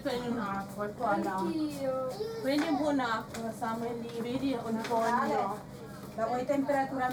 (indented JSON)
{
  "title": "Via Felice Cavallotti, Massa MS, Italia - La bottega",
  "date": "2017-08-10 11:52:00",
  "description": "Una bambina ha bisogno di qualcosa per le punture delle zanzare.",
  "latitude": "44.04",
  "longitude": "10.14",
  "altitude": "64",
  "timezone": "Europe/Rome"
}